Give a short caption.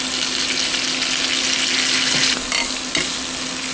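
Butter sizzling in a hot grill pan, with a steady high hiss.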